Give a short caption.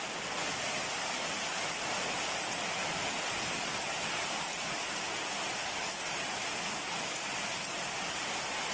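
Heavy rain falling steadily on a wet paved yard and garden foliage, an even continuous wash of drops splashing.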